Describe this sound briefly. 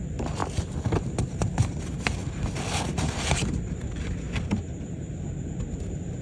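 Old paper banknotes being handled by hand.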